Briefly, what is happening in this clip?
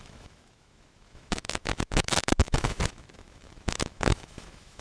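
Irregular clusters of loud crackling clicks.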